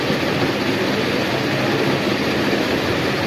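Steady, even rushing background noise with no distinct events, such as a fan or air conditioner running in the room.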